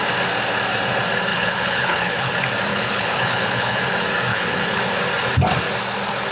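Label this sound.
log loader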